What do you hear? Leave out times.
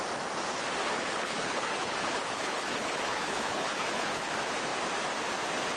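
Steady rush of a waterfall pouring into a stream, a continuous even wash of water noise.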